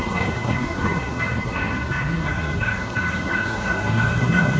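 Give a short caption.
Railroad grade crossing warning bell ringing steadily with a repeating high ding as a train approaches.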